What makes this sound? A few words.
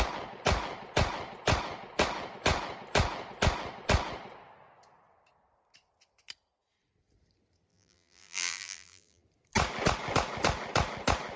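pistol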